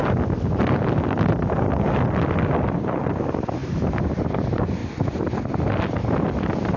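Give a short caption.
Wind buffeting a phone's microphone in a continuous, fairly loud noise with frequent short gusts, over the wash of surf on the beach.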